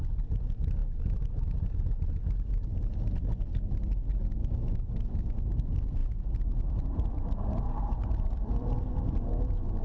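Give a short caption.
BMW 325ti Compact's 2.5-litre straight-six and its tyres, heard from inside the cabin as a steady low rumble while the car is driven and slid on an ice track.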